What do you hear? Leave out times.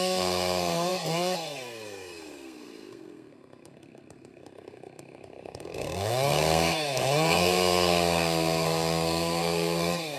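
Stihl MS 381 two-stroke chainsaw ripping angico wood into boards, running at full throttle.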